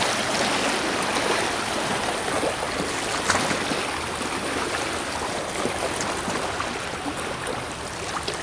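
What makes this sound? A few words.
sea waves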